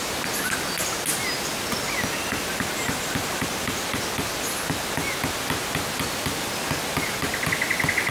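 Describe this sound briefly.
A tent peg being hammered into the ground.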